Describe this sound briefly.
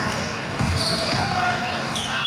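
Basketball being bounced on a hardwood gym floor, with short high-pitched sneaker squeaks and scattered voices of players and onlookers, all echoing in a large hall.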